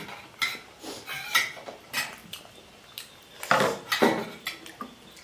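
Metal spoons clinking and scraping against metal dinner plates and bowls during a meal: a scatter of short clinks, the loudest about four seconds in.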